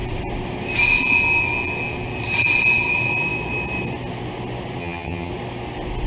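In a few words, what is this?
bell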